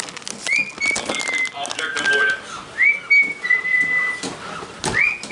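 Three whistled notes about two seconds apart, each sweeping quickly up and then held steady at the same high pitch for under a second, with a few softer, lower notes between them. Faint clicks run underneath.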